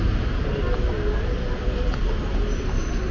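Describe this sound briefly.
City street traffic: motor vehicles passing with a steady low rumble, mixed with indistinct voices of passersby.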